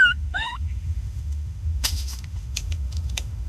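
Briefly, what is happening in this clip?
Baby macaque giving short, high, arching coo calls.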